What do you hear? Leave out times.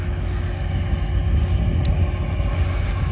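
Steady low rumble with a faint constant hum underneath, no distinct events.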